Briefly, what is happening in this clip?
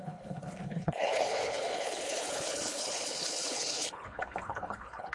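Copper sulfate solution poured from a glass beaker into a towel-covered plastic bucket.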